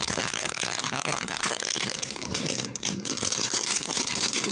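Thin plastic bag crinkling and rustling as it is handled, a dense crackle of small clicks that thins out for a moment about halfway through.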